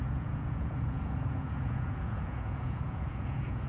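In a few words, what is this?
engine hum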